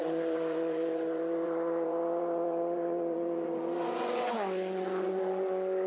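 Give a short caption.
Formula 4 single-seater race cars passing close at speed on the pit straight.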